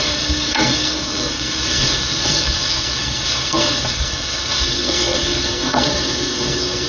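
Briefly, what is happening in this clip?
Sauced dried filefish strips sizzling in a frying pan as they are stirred and tossed with a spatula.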